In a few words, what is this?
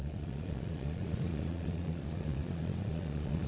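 jet engine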